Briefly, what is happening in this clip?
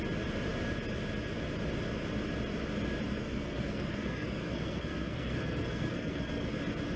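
Loud, steady machinery noise of a cargo ship's engine room: the ship's diesel engines and auxiliary machinery running, a deep rumble with a thin steady whine on top.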